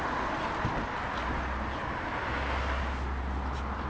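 City street traffic noise with a steady low rumble, and one short knock about a second in.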